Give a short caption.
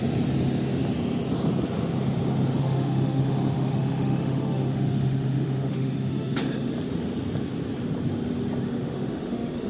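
Turboprop airliner engine running steadily: a loud, even drone with a deep hum.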